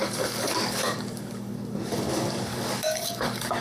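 Metal spoon clinking against a glass bowl while stirring sugared sliced strawberries: a few scattered clinks at first, then a quick run of them near the end with a brief ring from the glass.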